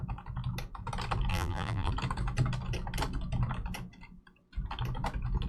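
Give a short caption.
Typing on a computer keyboard.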